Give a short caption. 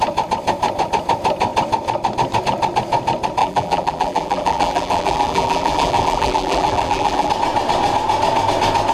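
Ridable live-steam Pacific (4-6-2) locomotive working steadily, its exhaust and running gear making a rapid, even beat.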